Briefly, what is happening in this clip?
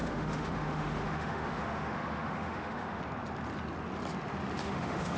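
Road vehicle noise: a steady low engine hum that swells and eases a couple of times.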